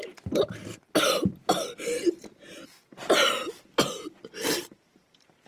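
A boy coughing repeatedly, about eight harsh coughs in an irregular string.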